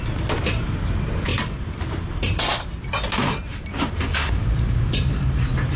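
Metal clinks and taps as long steel studs and bolts are handled and set against a diesel engine block, over a steady low rumble that grows stronger near the end.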